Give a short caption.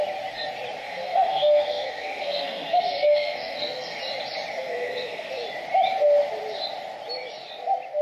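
Birdsong: a low two-note call.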